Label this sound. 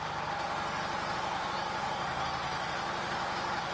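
motorcycle engine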